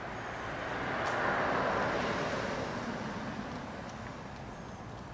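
A car driving past, its tyre and engine noise swelling up, loudest about a second in, then fading away over the next few seconds.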